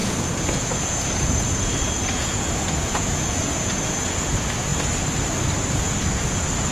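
Steady high-pitched drone of insects in tropical forest, with a low rumble underneath.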